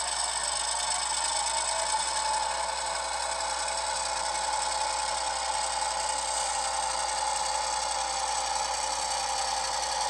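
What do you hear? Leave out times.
Diesel engine sound from the DCC sound decoder of an HO scale MP15 model locomotive, played through a small speaker in an enclosure built into its long hood while the model runs along the track. It is steady and thin, with many tones and little bass.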